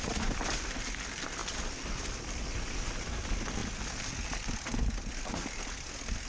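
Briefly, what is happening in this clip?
Mountain bike riding fast down a dirt singletrack: continuous tyre and trail noise with frequent knocks and rattles over bumps, and wind rumbling on the microphone.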